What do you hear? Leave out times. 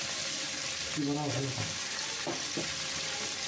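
Onion, tomato and spices frying in oil in a kadai, with a steady sizzle.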